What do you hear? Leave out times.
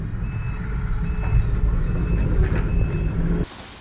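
Small wheel loader's engine running loudly while it clears snow.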